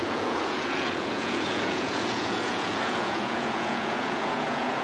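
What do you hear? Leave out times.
Several dirt-track modified race cars' engines running together as the field circles the track, loud and continuous. The engine pitch rises and falls as cars pass.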